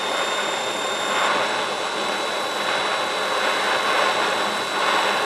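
Butane blowtorch flame hissing steadily as it heats the neck of a spinning brass rifle case for annealing. A faint high whine runs under it and shifts pitch about a second in.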